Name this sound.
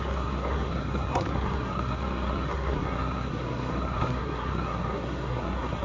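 motorcycle engine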